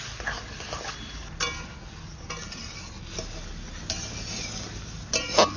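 Flat metal spatula stirring water lily stems in a metal kadai, scraping and clinking against the pan over a sizzle. Two sharper ringing clanks of metal on metal come about one and a half seconds in and near the end; the one near the end is the loudest.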